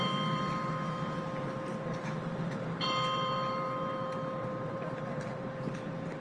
Church of St. Anne, Kraków, Poland - (869 AB) Carillon
AB stereo recording of Carillon of Church of St. Anne at 6 pm on Sunday.
Recorded with a pair of Sennheiser MKH 8020, 17cm AB, on Sound Devices MixPre-6 II.
województwo małopolskie, Polska